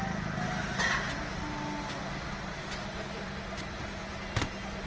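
Steady low hum of an engine running, with a soft knock about a second in and a sharper, louder knock about four and a half seconds in.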